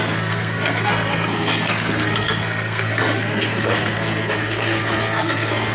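Kobelco mini excavator's diesel engine running steadily with a low hum, with a few faint knocks.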